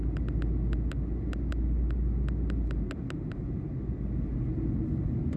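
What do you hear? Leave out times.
Car driving along city roads: a steady low rumble of engine and tyres, with frequent short sharp ticks over it.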